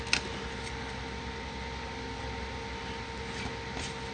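Room tone: a steady hum with a faint constant tone under it. A few soft clicks and rustles of Magic: The Gathering cards being handled come at the start and again near the end.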